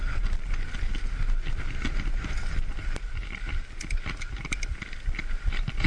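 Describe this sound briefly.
Mountain bike ridden over a rough dirt trail, heard from a handlebar-mounted camera: a steady low rumble of wind and vibration on the microphone.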